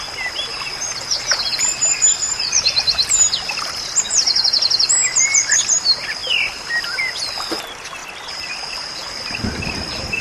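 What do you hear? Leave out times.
Birdsong.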